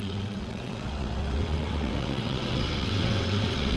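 Vintage car's engine running at low speed, growing steadily louder as the car moves off.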